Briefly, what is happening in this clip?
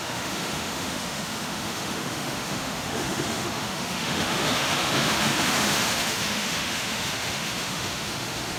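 Automatic rollover car wash running: big foam brushes spinning against an SUV amid water spray, a steady hiss and churn.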